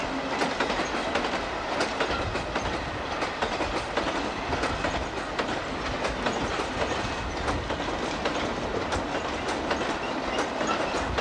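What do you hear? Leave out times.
Rake of HAA merry-go-round coal hopper wagons rolling past, wheels clattering over rail joints.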